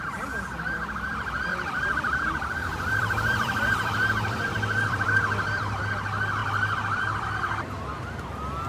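Police car sirens wailing, rising and falling over and over, speeding up into a fast yelp in the middle before cutting off about seven and a half seconds in, over freeway traffic.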